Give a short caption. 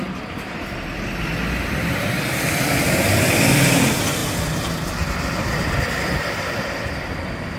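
A tow truck drives past on the street.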